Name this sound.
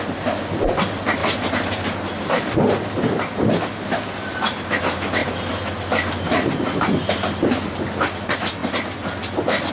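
train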